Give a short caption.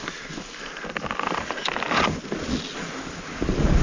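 Skis sliding and scraping over wind-rippled, crusty snow, with scattered clicks and chatter.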